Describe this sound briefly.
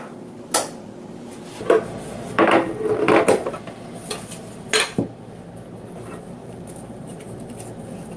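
Sharp clinks and clatters of kitchenware being handled on a counter: a metal tea tin, its lid and a ceramic mug.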